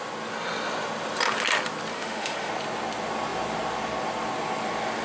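Two quick clatters of objects being handled about a second in, then a faint click, over a steady low hum.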